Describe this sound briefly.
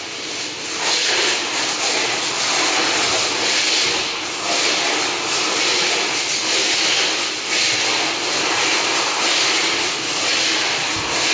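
Hose spraying a hard jet of water over the poultry house's feed and water lines: a loud, steady hiss that surges and eases as the spray moves across the lines.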